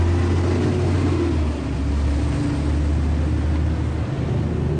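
Low, steady rumble of road traffic with a vehicle engine running close by, dipping briefly twice.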